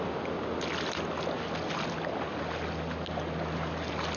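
Steady rush of a high-running river's flowing water, with a few sharp clicks, one about a second in and another about three seconds in.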